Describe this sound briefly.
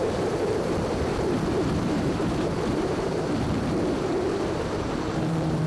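Electric motor and propeller of a small foam RC plane, picked up by a camera on the plane itself, buzzing over a rush of wind noise.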